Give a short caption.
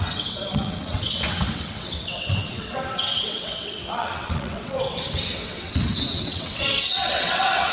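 Basketball bouncing on a hardwood court during play, with repeated short knocks echoing in a large gym, over indistinct shouts and chatter from players and spectators.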